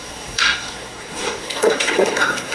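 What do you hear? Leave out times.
Metal helicopter parts being handled and set down among other parts: a scattering of sharp metal knocks and clinks, a few ringing briefly.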